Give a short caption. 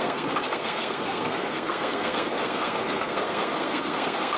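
Heritage twin-engined diesel-hydraulic locomotive hauling a train at speed, heard at an open window close to the locomotive: steady running noise with wheels clicking over the rail joints.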